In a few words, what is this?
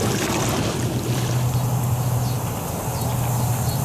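train horn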